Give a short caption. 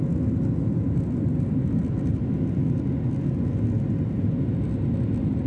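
Steady cabin noise of a jetliner in its climb after takeoff, heard from a window seat over the wing: an even, deep rush of engines and airflow with a faint steady hum running through it.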